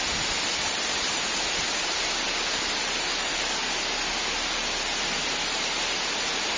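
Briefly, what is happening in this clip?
Heavy downpour on a pond's surface and on surrounding trees and bamboo.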